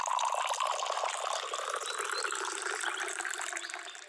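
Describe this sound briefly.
Birds chirping in the background, with a string of sharp clicks and taps from small hobby parts being handled.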